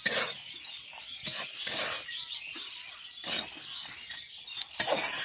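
Steel spatula scraping and clinking against a metal wok and a steel bowl as fried carrot, chilli and peanuts are scooped out, in about six separate strokes.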